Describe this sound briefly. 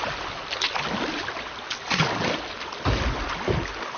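River water rushing past a kayak in a riffle.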